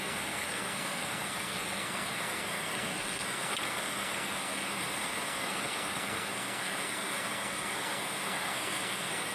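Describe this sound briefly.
Steady drone of an idling engine.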